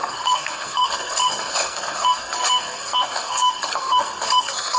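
Supermarket checkout barcode scanner beeping again and again as items are scanned, short beeps of one mid pitch about two a second, with light clicks between them.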